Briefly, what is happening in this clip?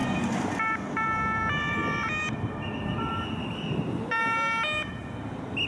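Police escort motorcycles and cars in city traffic.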